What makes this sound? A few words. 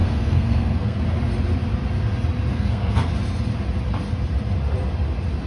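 freight train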